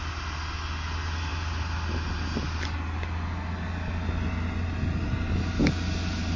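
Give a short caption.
Volvo FH16 610 heavy-haul truck's 16-litre straight-six diesel pulling a 120-tonne load uphill, a steady low drone under heavy load.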